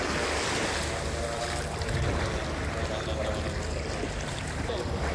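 Sea surf washing at the shore, with a wave surging about half a second in; a low thump just at the start.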